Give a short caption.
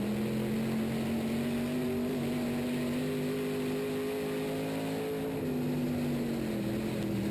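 Dirt-track race car's engine heard from inside the cockpit at racing speed.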